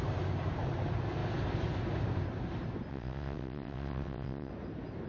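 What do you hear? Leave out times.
BNSF double-stack intermodal well cars rolling past, steel wheels on rail making a steady low rumble.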